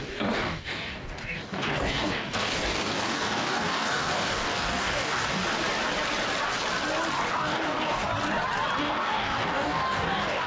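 Water pouring down onto a person in a steady, heavy splashing rush that starts about two seconds in.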